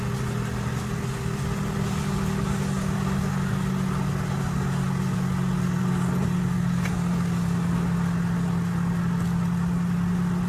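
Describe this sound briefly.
Factory Five GTM's mid-mounted Corvette Z06 V8 heard from inside the cabin while driving.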